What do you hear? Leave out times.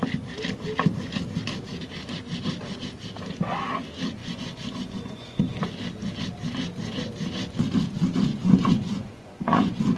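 Stone roller of a sil batta grinding stone rubbing and rocking back and forth over the wet stone slab, crushing green chillies and garlic into a coarse paste.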